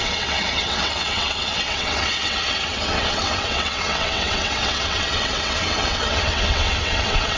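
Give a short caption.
Festiniog Railway steam locomotive Prince, built in 1863, standing with steam up and hissing steadily.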